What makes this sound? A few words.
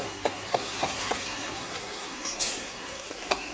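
knife chopping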